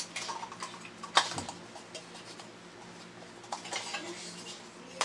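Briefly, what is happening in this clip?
Irregular small clicks, taps and light clatter of the plastic and metal parts of a Chief Smoky toy robot being handled and fitted together, over a faint steady hum.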